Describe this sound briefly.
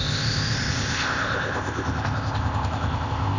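Subaru WRX turbocharged flat-four engine.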